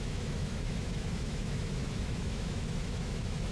Kiekebuscher Spreewehr, Cottbus - river Spree, weir drone
river Spree, weir noise, deep drone, heard from a distance
(Sony PCM D50, Primo EM172)
Brandenburg, Deutschland